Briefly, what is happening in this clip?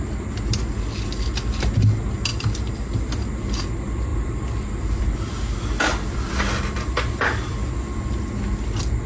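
Scattered small clicks and taps from cassette-deck parts and tools being handled on a workbench.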